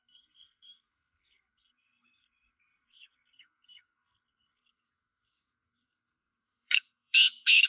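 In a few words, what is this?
black francolin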